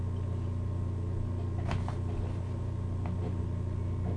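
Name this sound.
coloring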